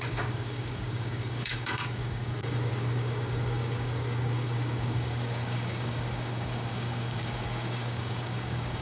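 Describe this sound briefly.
Tomato stew sizzling and simmering in a frying pan, over a steady low hum.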